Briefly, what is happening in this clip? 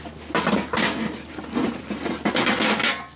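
Metal clicks and knocks with short stretches of scraping and rasping as a stainless-steel IGT camping table is fitted together and its adjustable legs are set, a leg's foot turned to level it.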